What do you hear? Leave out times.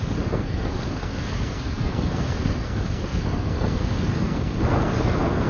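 Wind buffeting the microphone over the steady rush and slap of water as a small motorboat's hull runs through choppy, wind-driven waves, with a few louder splashes now and then.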